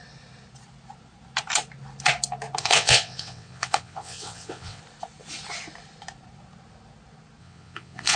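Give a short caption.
Plastic clicks and snaps from a Fuji DL-95 Super compact 35mm film camera as AA batteries are pushed into its battery compartment and the compartment is handled.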